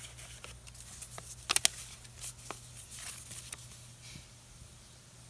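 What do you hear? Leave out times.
Paper handling: sticker sheets and a folded instruction manual rustling and crinkling.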